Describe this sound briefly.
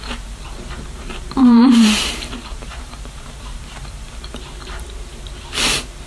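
A person quietly chewing a mouthful of crumb-coated jackfruit burger.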